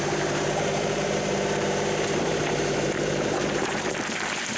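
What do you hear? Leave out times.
John Deere 2038R compact tractor's three-cylinder diesel engine running steadily as the tractor carries a loaded front bucket of stone and dumps it.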